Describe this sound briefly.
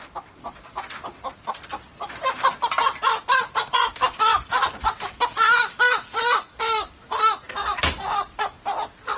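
Domestic country chicken clucking in a wooden coop, with a few dull knocks.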